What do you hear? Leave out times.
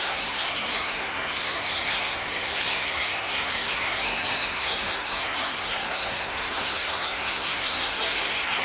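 Birds chirping and calling now and then over a steady outdoor hiss.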